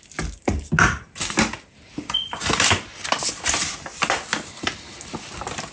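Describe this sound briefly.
Metal spoon stirring flour and water into a stiff dough in a stainless steel bowl: a crumbly, rustling scrape with scattered sharp clinks of the spoon against the bowl.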